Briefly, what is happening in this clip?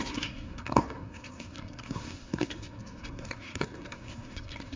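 Pickleball rally.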